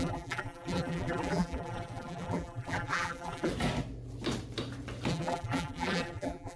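Plastic knocks and fabric rustling as a grass-catcher bag is hooked onto the back of a Ryobi 40-volt lawn mower, with a sharp clack just after five and a half seconds in as the mower's rear cover comes down onto the bag.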